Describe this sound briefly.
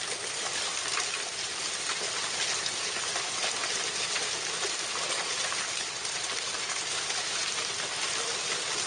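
Hail pelting down in a heavy downpour: a dense, steady hiss of countless small pellets ticking on a concrete wall ledge and a roof.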